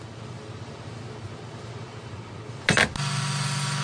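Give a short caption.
Angle grinder with a thin cutoff wheel cutting through the steel of an old saw blade clamped in a vise, in two spells.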